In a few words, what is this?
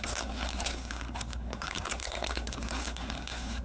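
card pack wrapper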